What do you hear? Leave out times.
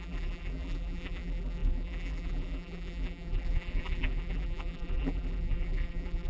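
Cannondale bicycle rolling along a leaf-covered dirt trail: a steady low rumble with a faint crackle of tyres over dry leaves and small ticks and rattles from the bike.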